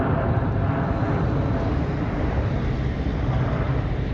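Jet airliner's engines passing close by, a loud, steady rush of noise that begins to ease toward the end.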